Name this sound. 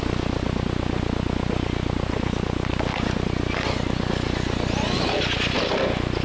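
RC truck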